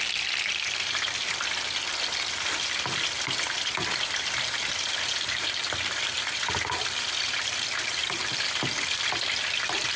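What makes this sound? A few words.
frying pan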